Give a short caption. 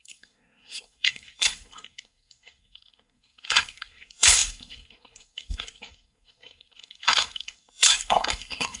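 Close-miked chewing of malatang: dense runs of small clicking mouth sounds in several stretches, with pauses and a few single sharp clicks in between.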